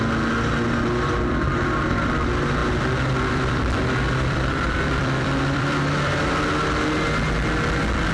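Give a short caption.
Engine of a front-wheel-drive sport compact race car running hard at racing speed, heard on board, its pitch rising and falling slightly with the throttle. Steady wind and road noise under it.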